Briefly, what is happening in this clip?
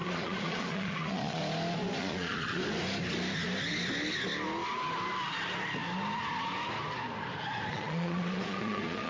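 Cars drifting on pavement: tyres squealing in long, wavering screeches over engines revving up and down. Loud throughout.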